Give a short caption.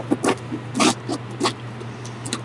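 Scissors snipping and packing tape being peeled off a cardboard box: irregular crackles, clicks and scrapes.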